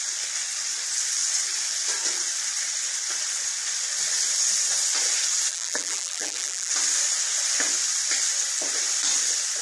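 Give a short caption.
Beef sizzling in hot oil in a frying pan, a steady high hiss.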